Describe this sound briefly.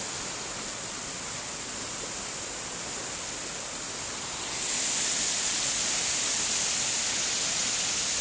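Small waterfall pouring over a ledge onto rocks.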